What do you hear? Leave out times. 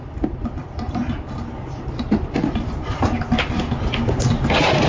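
Milwaukee M18 cordless drain snake running, its motor whining steadily as the cable spins in the bathtub drain to clear a hair clog.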